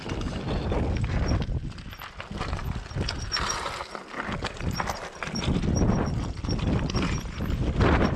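Mountain bike descending a loose, rocky shale trail: tyres crunching and rattling over stones while the bike's chain, frame and suspension clatter with every bump. It eases briefly about halfway through, then picks up again.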